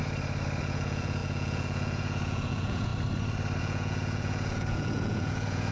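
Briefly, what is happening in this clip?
Royal Enfield Super Meteor 650's 648cc parallel-twin engine running under way at low speed.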